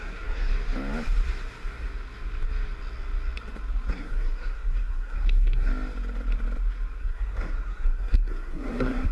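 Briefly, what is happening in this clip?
Off-road motorcycle engine under hard riding, its pitch climbing and falling again and again as the throttle is worked through the gears on a rough dirt trail, over a constant low rumble.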